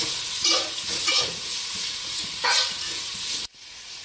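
Metal spatula stirring and scraping tomatoes and onions frying in oil in a metal pot, over a steady sizzle, with three louder scrapes against the pot. The sound cuts off abruptly about three and a half seconds in, leaving only faint background.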